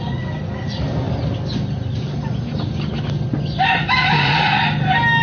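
A rooster crows once about three and a half seconds in: one long call of about two seconds, its pitch falling at the end. A steady low hum runs under it.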